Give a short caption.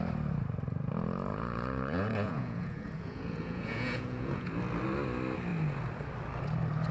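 Enduro dirt bike engines revving under load on a steep muddy climb, the pitch rising and falling again and again with the throttle.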